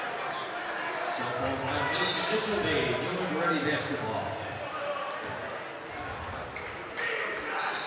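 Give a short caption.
Basketball dribbled on a hardwood gym floor, under a steady din of crowd chatter and shouting in a large, echoing gym.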